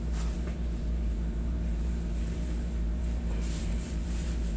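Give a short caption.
Steady low hum of a wall-mounted air conditioner running.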